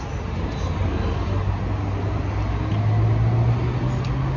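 A motor vehicle running steadily with a low engine hum that rises slightly in pitch about three seconds in.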